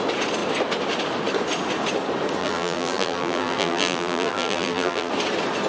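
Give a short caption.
Slow-moving freight train passing close by: the steel wheels of covered hopper cars roll over the rails with frequent irregular clicks at the rail joints.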